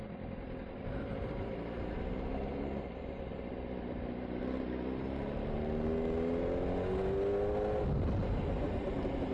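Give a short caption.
Superbike engine running as the motorcycle moves slowly through traffic.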